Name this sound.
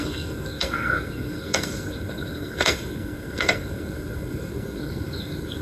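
clicks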